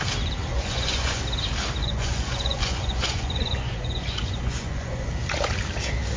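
Grass and leafy weeds rustling and crackling as they are pulled and handled by hand at a muddy ditch edge, over a steady low rumble, with short high chirps repeating now and then.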